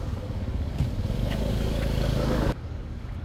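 Street traffic: a steady low engine rumble with road hiss from passing vehicles, which drops away suddenly about three-quarters of the way through, leaving a quieter rumble.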